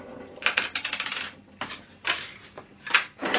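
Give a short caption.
Small metal hardware (bolts and a hex wrench) clinking and rattling in a hand, with light knocks and rustling from handling.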